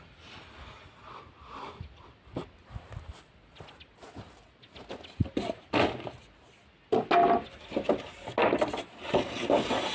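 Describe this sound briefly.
Wooden fence boards clattering and knocking against each other as they are handled and lifted from a stack.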